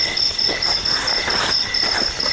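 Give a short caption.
Crickets trilling in a steady, rapidly pulsing chorus.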